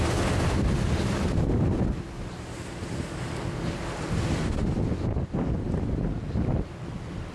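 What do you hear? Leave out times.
Wind buffeting the microphone and water rushing along the hull of a boat under way, a steady noise with no tones.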